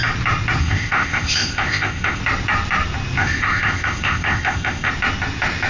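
Spinning wheel turning under the treadle, putting twist into the yarn: a faint, even, rapid ticking of about five to six ticks a second over a low steady hum, with a few sharper clicks.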